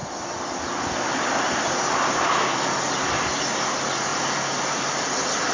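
Airbus A321's twin CFM56 turbofans at take-off power, heard from a distance as steady rushing jet noise with a low rumble while the jet rotates and lifts off. A high steady buzz sits above it. The sound fades in from silence at the very start.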